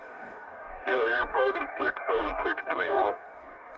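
Hiss of a Yaesu FT-857D's receiver on 2 m single sideband coming through the radio's speaker, then a distant station's voice through the same speaker for about two seconds, thin and narrow like telephone audio, before the hiss returns.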